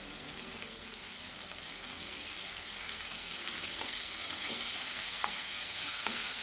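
Sliced vegetables (onion, carrot, green beans, capsicum) sizzling in hot oil in a non-stick kadai, the sizzle growing slowly louder. From about three and a half seconds in, a wooden spatula stirs and scrapes through them with a few light clicks against the pan.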